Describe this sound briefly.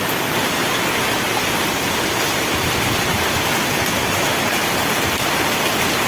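Heavy tropical rain falling steadily.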